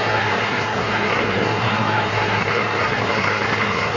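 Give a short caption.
Heavy tractor truck's diesel engine running steadily at low speed as the truck slowly manoeuvres with its lowboy trailer.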